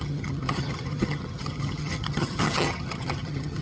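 Blister-packed Hot Wheels cars clicking and rustling as they are handled and shuffled through a cardboard case, with a louder rustle about three quarters of the way through, over a steady low hum.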